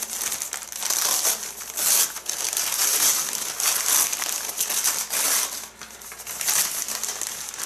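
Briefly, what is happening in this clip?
Newspaper packing crinkling and rustling as it is handled and unwrapped from around a part, swelling into louder bursts at uneven intervals.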